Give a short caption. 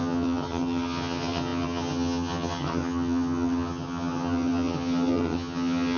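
Car doing a burnout: engine held at high revs with the tyres spinning and squealing.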